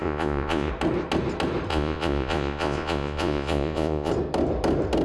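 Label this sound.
hammer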